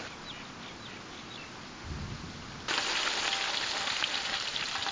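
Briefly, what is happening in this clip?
Fish pieces deep-frying in vegetable oil in a large iron kadai: a continuous hissing sizzle with fine crackles. Its level jumps abruptly up or down several times.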